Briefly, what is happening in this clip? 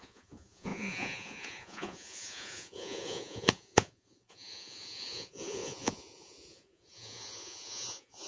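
Wheezy breathing close to the microphone, in a run of drawn-out breaths with short pauses between them.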